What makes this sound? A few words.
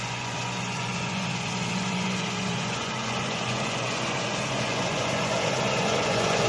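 motor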